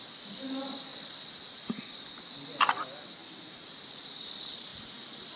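A steady, high-pitched insect chorus, shrill and unbroken, with faint voices behind it and a brief sharper sound about three seconds in.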